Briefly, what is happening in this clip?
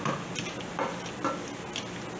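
Black plastic spatula tapping and scraping against a nonstick frying pan while stirring ground pork.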